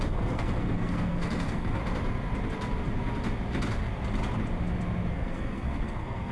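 Mercedes-Benz Citaro C2 city bus engine idling with a steady low hum, with a few sharp clicks scattered through it.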